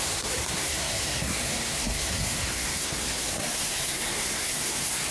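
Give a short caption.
Steady hiss of rain falling, with scattered sharp ticks of drops landing close by.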